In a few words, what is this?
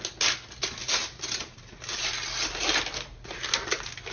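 wrapping paper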